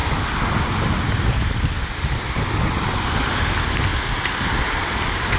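Strong wind buffeting the microphone, over waves washing onto a lake beach.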